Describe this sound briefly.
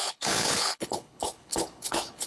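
Cordless electric ratchet spinning out the lower timing cover bolts of a VW 2.0 TSI engine in about ten short whirring spurts.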